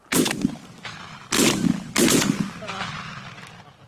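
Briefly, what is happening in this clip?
Three shotgun shots.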